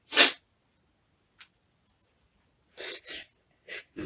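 A woman's single sharp, loud burst of breath through the nose, her hand at her face, about half a second in. Near the end come two softer breaths.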